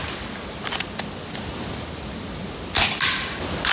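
An AirForce TalonP air gun shot through a DonnyFL Ronin suppressor gives no muzzle report, only the sharp click of the hammer about three seconds in. A lighter metallic 'tink' follows just after it, with a few small clicks before and after.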